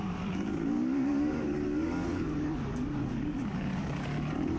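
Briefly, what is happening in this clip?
Motocross dirt bike engine at race pace.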